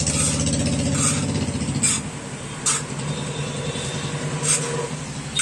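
A motor vehicle engine idling close by, a steady low pulsing hum that eases a little about two seconds in. Over it come short scrapes of steel spoons against the steel tray, about one a second.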